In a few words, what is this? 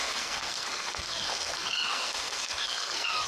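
seabirds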